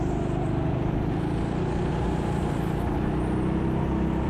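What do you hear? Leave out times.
Go-kart engine running hard.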